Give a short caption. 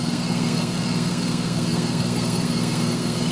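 Engine running steadily at an even pitch: a loud low drone with a thin, high, steady whine over it.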